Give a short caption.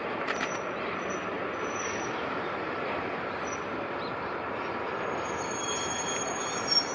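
Freight train of tank wagons rolling slowly over the rails during shunting.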